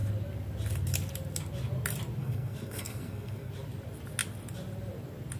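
Indian ringneck parakeet biting and chewing a yellow chili pepper held in its foot: irregular crisp crunching clicks of its beak, over a low steady hum.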